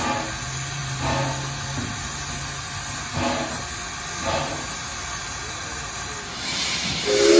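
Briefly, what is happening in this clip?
1907 Baldwin 0-6-0 steam locomotive No. 58.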